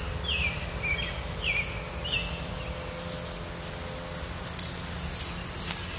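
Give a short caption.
Steady, high-pitched insect chorus, typical of crickets on a summer evening, holding one unbroken tone. Over it come a few short chirps in small clusters, and there is a low background rumble.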